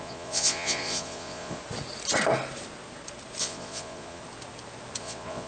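Handling sounds of a mesh-loom-covered wiring cable being pulled and laid out on a cloth-covered table: a few light clicks and rustles, with one louder knock about two seconds in.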